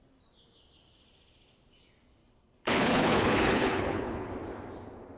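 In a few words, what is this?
rifle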